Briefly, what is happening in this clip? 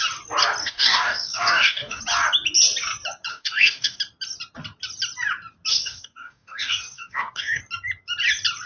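A mixed flock of caged aviary birds, among them Java sparrows, cockatiels and a myna, chirping and squawking all at once.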